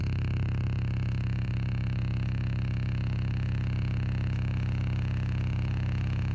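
Loud, steady low electrical hum in the camcorder's recording, interference picked up from the high-voltage overhead catenary. It drowns out the sound of the passing electric train.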